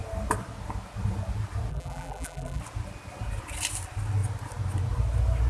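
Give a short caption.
Small handling noises of a plastic piping bag being squeezed over paper cupcake liners in a tray.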